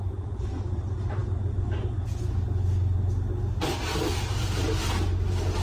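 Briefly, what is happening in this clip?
A steady low hum.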